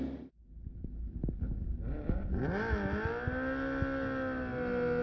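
Suzuki Hayabusa's inline-four engine at the start line: low pops at first, then revved up and down once and held at steady, elevated revs.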